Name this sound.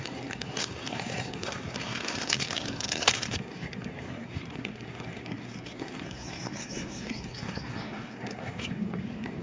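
foil packet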